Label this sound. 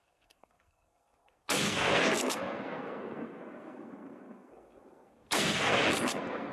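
rifle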